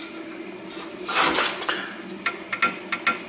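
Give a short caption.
Soldering iron melting solder onto a pad of a car engine computer's circuit board.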